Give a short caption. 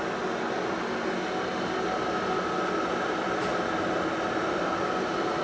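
SMTCL STC-34300 CNC hollow spindle lathe running with its 33-inch four-jaw big-bore chuck spinning on the 14-inch-bore spindle: a steady machine hum and whine with a few faint held tones over it.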